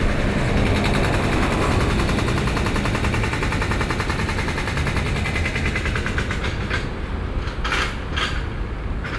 Road construction noise, Traffic Sound, Hot weather